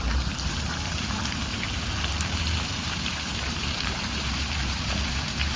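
Water splashing and trickling in a steady, fine patter, with a low rumble underneath.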